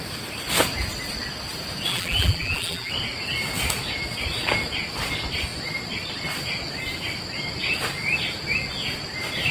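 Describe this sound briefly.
Insects droning steadily at a high pitch, with a long run of quick high chirps.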